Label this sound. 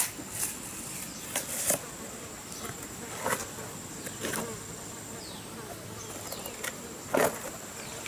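machete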